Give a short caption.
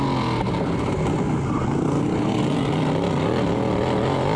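Racing lawn mower's engine heard from on board, running hard, falling in pitch as it eases off for each turn and climbing back as it accelerates down each straight, several times over.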